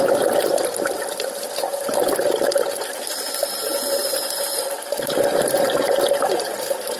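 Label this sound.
scuba bubbles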